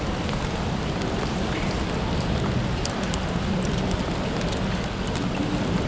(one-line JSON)
{"title": "Quayside, Newcastle upon Tyne, United Kingdom - Quayside, Ouseburn", "date": "2019-10-13 15:39:00", "description": "Walking Festival of Sound\n13 October 2019\nPigeons under neath bridge, next to ouseburn river.", "latitude": "54.97", "longitude": "-1.59", "altitude": "9", "timezone": "Europe/London"}